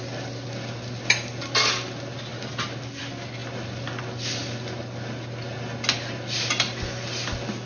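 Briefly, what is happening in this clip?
Spatula stirring and scraping in a stainless steel frying pan of tomato-oil sauce with ground crayfish, in short irregular strokes.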